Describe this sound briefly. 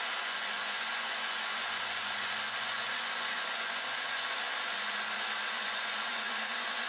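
CNC router spindle running steadily with a high whine as a small end mill cuts a circular rosette channel into a guitar top.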